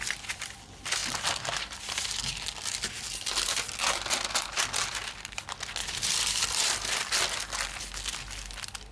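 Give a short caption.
Large sheets of paper being handled, lifted and moved: irregular bursts of crinkling and rustling with short pauses between them.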